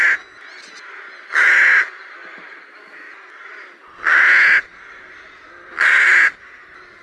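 Rook (Corvus frugilegus) cawing: four calls of about half a second each, spaced roughly two seconds apart.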